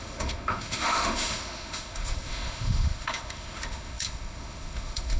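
Scattered light metal clinks and rattles of brake pads and their hardware being handled, with a dull low rumble now and then.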